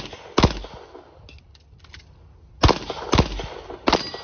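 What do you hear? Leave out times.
Pistol shots fired in a course of fire.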